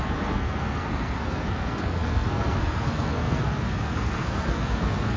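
Steady rumble of car traffic on the Brooklyn Bridge roadway, a continuous low noise heaviest in the bass, with a faint tone rising slightly near the end.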